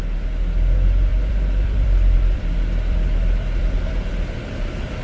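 Low, steady rumble of a tour coach's engine and tyres as it drives, heard from inside the passenger cabin.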